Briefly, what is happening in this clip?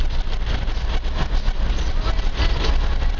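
Land Rover driving off-road: steady low engine and road rumble, with frequent small knocks from the rough track.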